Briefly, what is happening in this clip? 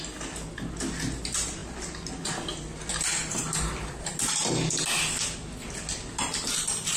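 Table eating sounds: crisp pani puri shells cracking and crunching, with a spoon scraping and clinking against a steel bowl of filling.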